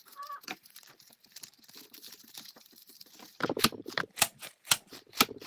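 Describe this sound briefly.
Cellophane candy wrappers crinkling as wrapped peppermint hard candies are snipped open with scissors and emptied into a plastic zip bag.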